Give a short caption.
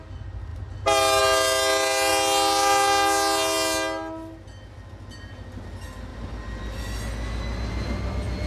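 Locomotive air horn blowing the grade-crossing signal: two long blasts, a short one and a final long one, over the low rumble of the train. After the horn stops, the train's wheels rumble and click over the rail joints as it rolls by.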